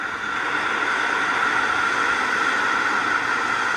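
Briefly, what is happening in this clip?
Ocean surf washing on a shore: a steady wash of waves that swells and eases a few times.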